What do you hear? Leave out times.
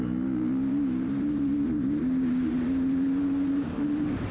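Dirt bike engine under hard throttle.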